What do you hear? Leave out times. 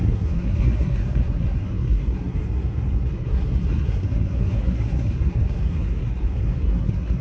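A car driving along a paved road, with the steady low rumble of tyres and engine.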